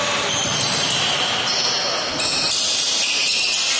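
Basketball game sounds in a sports hall: a ball bouncing on the court amid a steady din of players' and spectators' voices.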